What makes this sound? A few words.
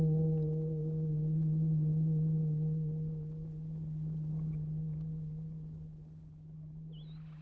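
birds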